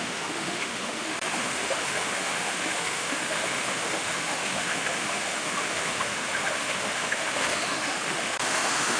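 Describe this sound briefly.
Shallow rocky stream running over stones.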